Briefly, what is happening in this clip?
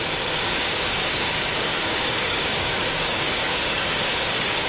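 Afterburning jet engine running loud and steady at high power.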